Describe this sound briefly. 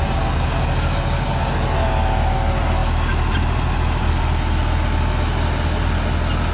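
John Deere tractor's diesel engine running steadily under load, pulling a 10-foot PTO-driven rotavator that churns through dry soil.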